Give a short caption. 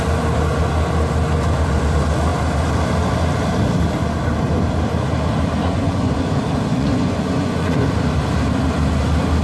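Caterpillar E200B crawler excavators' diesel engines running steadily under load as they dig and lift wet river mud.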